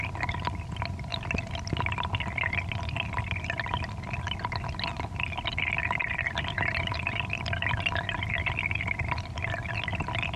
Houtrustweg, Den Haag - hydrophone rec of a little stream next to a drain
Mic/Recorder: Aquarian H2A / Fostex FR-2LE
The Hague, The Netherlands, 1 May 2009